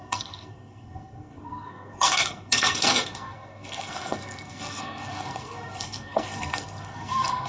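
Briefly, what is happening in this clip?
A steel spoon and small steel bowl clinking and clattering.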